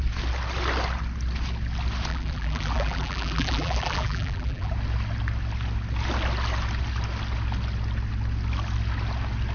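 Small waves lapping on a pebble shore, washing in and drawing back every two or three seconds over a steady low hum.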